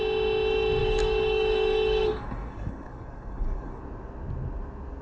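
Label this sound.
car horn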